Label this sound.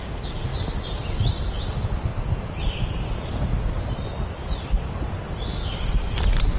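songbird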